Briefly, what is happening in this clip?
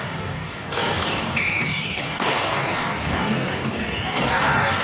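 Badminton in a large echoing sports hall: rackets striking the shuttlecock in sharp cracks, sneakers squeaking in short high squeals on the court floor, and players' voices over a steady hall din.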